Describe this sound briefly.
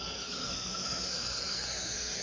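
Spindle of a FORSUN FS1630ATC CNC wood router with automatic tool changer running: a steady high whine over a strong hiss.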